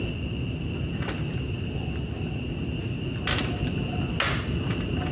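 Sharp clicks of hands handling parts inside an opened LED TV: a faint one about a second in and two louder ones after about three and a half seconds. Under them runs a steady high-pitched ringing background.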